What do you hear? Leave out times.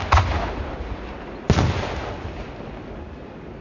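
Weco display fireworks: aerial shells bursting in a dense, rapid barrage, bang after bang overlapping.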